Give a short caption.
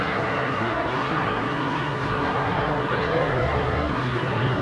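Steady engine- or motor-like hum made of several held tones over a constant noise.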